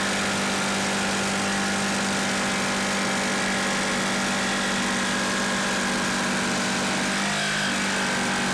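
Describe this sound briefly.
Ryobi cordless jigsaw running at a steady speed, its blade cutting lengthwise along a wooden board in one continuous cut.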